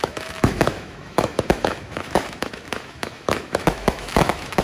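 Fireworks going off in a rapid, irregular string of sharp bangs and pops, about three to four a second, some nearly on top of each other.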